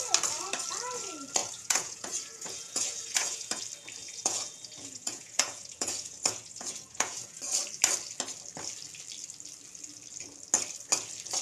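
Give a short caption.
Dried red chillies and garlic being crushed and ground by hand with a stone on a grinding slab: irregular knocks of stone on stone with gritty scraping between them.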